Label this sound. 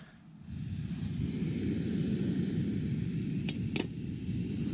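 gas stove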